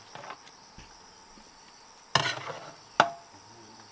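A metal ladle knocking and scraping against a metal cooking pot as stir-fried chicken gizzards are scooped out: a few sharp clinks, loudest about two and a half and three seconds in, the last with a short metallic ring. A steady high buzz of insects runs underneath.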